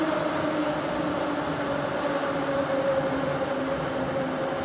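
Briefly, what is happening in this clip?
81-717/714 metro train pulling into the station and slowing, its traction-motor whine falling steadily in pitch over the rumble of the wheels on the rails.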